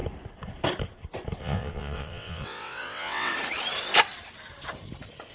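Electric RC monster truck accelerating: its motor whine rises steeply in pitch over about a second and ends in a sharp knock just after three and a half seconds in. Before that there is a low rumble with scattered clicks.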